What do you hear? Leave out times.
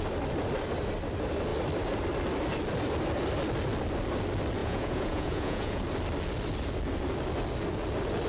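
Coal hopper cars of a freight train rolling past close by, a loud steady rumble with the wheels clacking over the rail joints.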